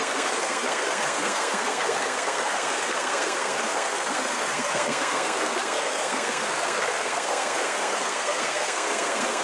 Puketi Forest, New Zealand - Puketi Stream
Okaihau, New Zealand, 14 November 2009